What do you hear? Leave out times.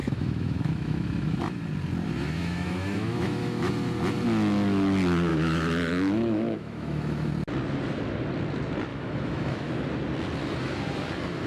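Dirt bike engines revving on a supercross track.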